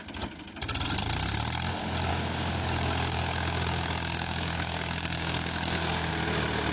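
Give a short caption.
Powertrac Euro 50 tractor's three-cylinder diesel engine running under load while working in deep mud.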